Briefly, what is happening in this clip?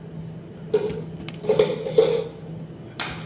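Irregular sharp taps from aari bead embroidery: the hooked aari needle clicking against a plastic lid as it picks up sugar beads, and punching through fabric stretched taut on the embroidery frame. A steady low hum runs underneath.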